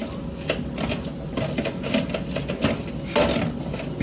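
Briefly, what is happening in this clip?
A spoon stirring a thick, wet ground-beef and corn mixture in a pan, with a soft squelching and several sharp knocks of the spoon against the pan.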